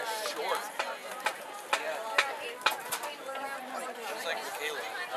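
Spectators chatting in the stands, several voices talking over one another, with a few sharp clicks or taps.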